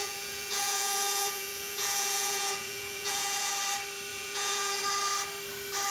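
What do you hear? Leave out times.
CNC stone router's spindle running with a steady high whine while its bit engraves a stone slab under water coolant.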